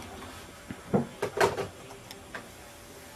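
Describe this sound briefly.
Scattered light knocks and clicks, like things being handled or a cupboard or door being moved.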